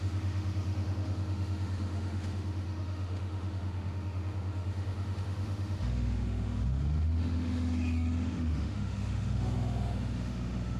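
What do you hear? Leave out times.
Heavy mobile crane's engine running steadily, a low drone, as it hoists a stadium floodlight rack.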